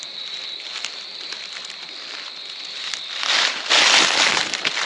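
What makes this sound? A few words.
footsteps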